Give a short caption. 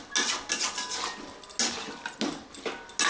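Metal spatula scraping and knocking against an aluminium kadai while vegetables are stirred in it, in quick, irregular strokes.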